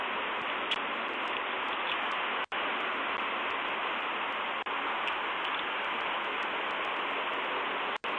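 Steady, even hiss of noise with faint ticks, broken by two very brief dropouts, one about three seconds in and one near the end.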